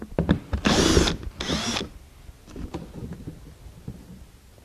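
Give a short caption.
Cordless drill-driver running in four short bursts.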